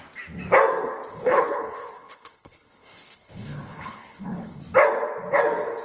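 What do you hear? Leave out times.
Dogs play-fighting, giving loud barks in two clusters.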